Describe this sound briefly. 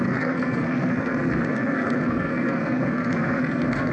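Steady running noise of a moving vehicle, with a constant low hum and wind on the microphone.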